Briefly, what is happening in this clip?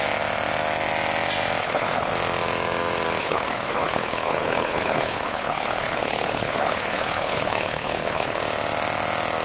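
Two-stroke petrol brushcutter running steadily while cutting grass and brush, its engine note wavering slightly with the load.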